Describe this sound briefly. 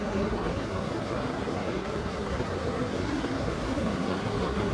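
Steady rush of ocean surf breaking on the beach.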